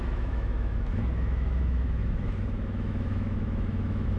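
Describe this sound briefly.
Honda CRF1100L Africa Twin's 1084 cc parallel-twin engine running while the motorcycle is ridden, over steady wind and road noise.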